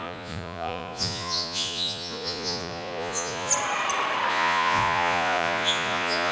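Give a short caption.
Live gym sound from a high school basketball game: crowd voices and cheering, with basketball bounces and short sharp clicks of play on the court.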